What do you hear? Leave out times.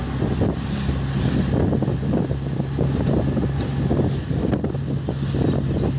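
Engine of a moving road vehicle, heard from on board, running at a steady speed with a constant low hum, and wind buffeting the microphone.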